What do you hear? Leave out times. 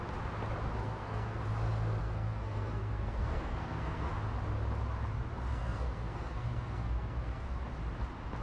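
Steady city road traffic: cars running along a busy street.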